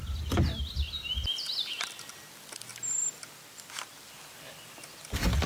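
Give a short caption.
Knocks and bumps on a plastic kayak over a low rumble.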